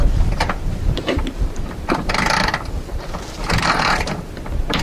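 Ratchet wrench clicking as it tightens the bolts on a solar panel's mounting feet. A few single clicks come first, then two quick runs of rapid clicks about two and four seconds in.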